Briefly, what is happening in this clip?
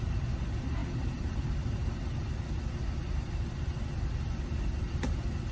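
Car engine idling steadily, heard from inside the cabin as a low rumble.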